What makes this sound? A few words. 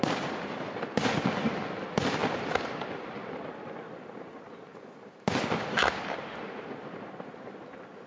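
fireworks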